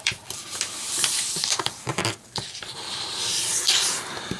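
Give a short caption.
A sheet of paper being folded in half and creased by hand: faint rustling and sliding of paper with a few sharp clicks.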